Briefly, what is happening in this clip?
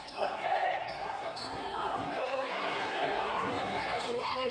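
Basketball bouncing on a hardwood gym court during play, under the steady din of spectators calling out.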